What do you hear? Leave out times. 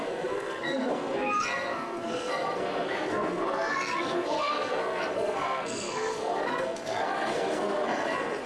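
A crowd of young children chattering and calling out all at once, many high voices overlapping continuously.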